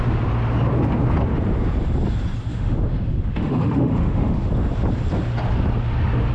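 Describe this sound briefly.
Wind buffeting the microphone of a spinning Garbrick Merry Mixer scrambler ride car, over a steady low mechanical hum from the ride.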